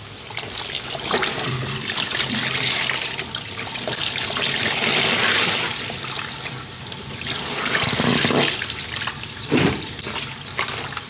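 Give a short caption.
Water running into a laundry tub while wet clothes are sloshed and squeezed by hand in the rinse water, with small splashes.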